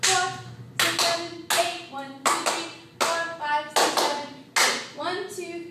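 Hand claps in a steady rhythm, about eight claps a little under a second apart, with a woman's voice sounding briefly between the claps.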